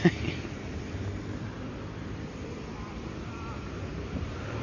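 Steady low rumble of a vehicle driving, with a short louder sound just after the start.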